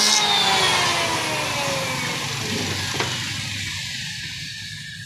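Electric hand planer shaving wood in a short burst. It is then switched off, and its motor whine falls steadily in pitch and fades as the cutter block spins down.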